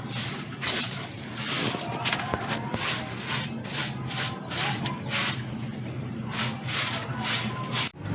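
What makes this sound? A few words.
broom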